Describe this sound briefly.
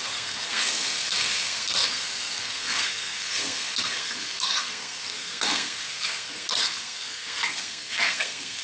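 Mixed vegetables and pork sizzling in oil in a hot metal wok.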